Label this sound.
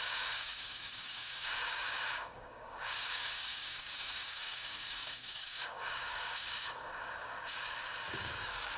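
gas torch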